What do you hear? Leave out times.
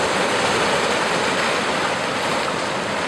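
Ocean surf washing in over a flat rock shelf and among boulders: a continuous wash that swells several times as waves break and run in.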